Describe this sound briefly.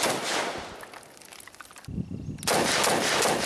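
SIG Sauer 556 rifle in 5.56 fired rapidly: a quick burst of shots, a short pause.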